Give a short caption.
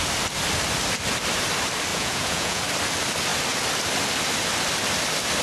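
Heavy hailstorm: hail and rain pelting down in a dense, steady hiss, with a few sharper knocks of hailstones striking.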